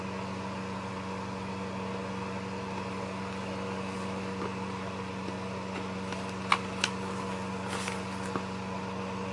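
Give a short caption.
A steady hum, with a handful of light taps and clicks from cardboard and plastic disc packaging being handled.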